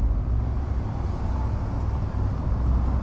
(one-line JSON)
{"title": "Ignacio Zaragoza, Centro, León, Gto., Mexico - Plaza Expiatorio durante la cuarentena por COVID-19 en el primer día de la fase 3.", "date": "2020-04-21 14:26:00", "description": "Expiatorio Plaza during the COVID-19 quarantine on the first day of phase 3.\nThis is a plaza where there is normally a lot of flow of people going by, but now there are very few people due to the quarantine that is lived at this time by the pandemic.\n(I stopped to record while going for some medicine.)\nI made this recording on April 21st, 2020, at 2:26 p.m.\nI used a Tascam DR-05X with its built-in microphones and a Tascam WS-11 windshield.\nOriginal Recording:\nType: Stereo\nEsta es una plaza donde normalmente hay mucho flujo de gente pasando, pero ahora hay muy pocas personas debido a la cuarentena que se vive en este tiempo por la pandemia.\n(Me detuve a grabar al ir por unas medicinas.)\nEsta grabación la hice el 21 de abril 2020 a las 14:26 horas.", "latitude": "21.12", "longitude": "-101.68", "altitude": "1803", "timezone": "America/Mexico_City"}